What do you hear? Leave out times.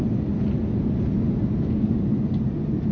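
Steady low rumble of airliner cabin noise inside an Airbus A380, engines and airflow, in several spliced clips with a brief dropout at each cut.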